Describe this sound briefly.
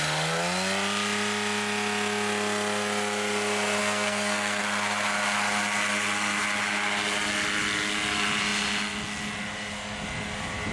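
Paramotor trike's engine and pusher propeller running and being throttled up for takeoff.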